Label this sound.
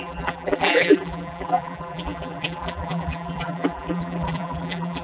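cough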